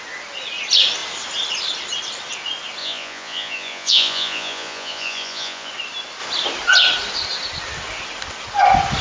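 Small birds chirping, with three louder falling calls spaced a few seconds apart. Near the end a louder, deeper noise comes in, then the sound cuts off.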